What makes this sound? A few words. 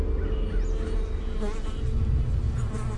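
buzzing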